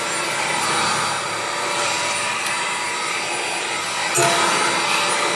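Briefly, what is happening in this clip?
Heat gun blowing steadily as it warms a 1/5 scale RC truck's two-stroke engine for a break-in heat cycle.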